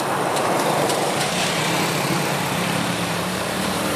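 Small motorcycle engine running close by, a steady engine note over general road traffic.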